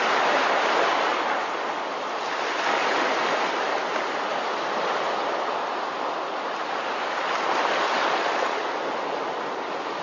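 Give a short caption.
Ocean surf.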